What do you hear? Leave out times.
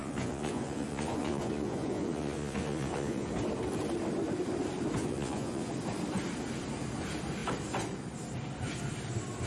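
Meitetsu electric train running on the rails, with wheel rumble and sharp clacks as the wheels cross rail joints and points.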